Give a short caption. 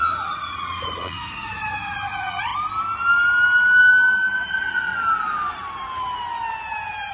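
Fire truck siren wailing. In each cycle the pitch jumps up quickly, holds.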